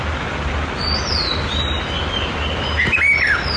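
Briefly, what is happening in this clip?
Small birds chirping.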